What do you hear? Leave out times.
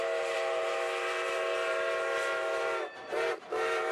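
Two steam locomotives working a freight train, their exhaust beating in a rapid, steady rhythm that grows louder as they approach.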